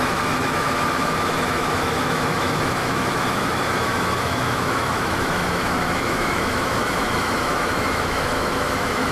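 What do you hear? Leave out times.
A car's wheels and drivetrain spinning down on chassis dynamometer rollers after a power run, a steady rushing noise with a faint whine that falls slowly in pitch as the speed drops.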